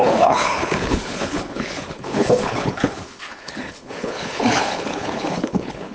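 Large cardboard box holding a heavy machine being heaved over and set back upright on a wooden bench: cardboard scraping and rubbing, flaps rustling, and several dull thumps as the box's weight comes down.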